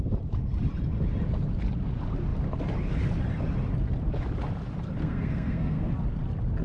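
Wind buffeting the microphone over water slapping and splashing against the hull of a drifting boat on choppy sea.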